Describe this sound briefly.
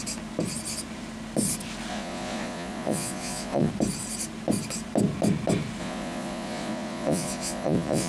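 Stylus writing on a touchscreen display: a run of irregular sharp taps as the pen strikes the glass, with faint scratchy strokes between some of them.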